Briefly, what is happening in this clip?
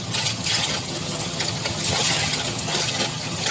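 Breaded fish fillet shallow-frying in hot oil in a skillet.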